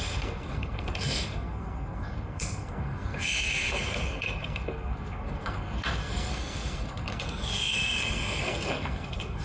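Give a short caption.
Light clicks and soft rustling from small plastic parts of a capsule-toy miniature weight machine being handled and snapped together, with three brief hissy rustles.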